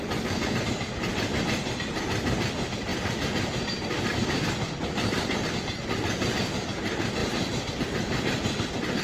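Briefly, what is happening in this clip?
Long container freight train rolling past close by: steady clatter and rumble of wagon wheels over the rail joints. Twin WDG-3A diesel locomotives pull it.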